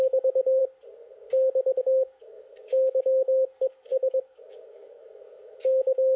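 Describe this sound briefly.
Morse code on an HF ham radio transceiver: a single mid-pitched tone keyed on and off in dots and dashes throughout, with a soft hiss of band noise in the gaps between characters.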